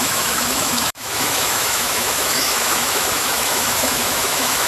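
Steady flow of a small stream, with a brief dropout about a second in.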